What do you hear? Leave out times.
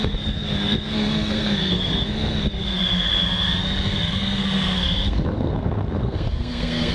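FPV quadcopter's electric motors and propellers whining, recorded on board, with a steady hum under a high whine whose pitch steps up and down with throttle changes.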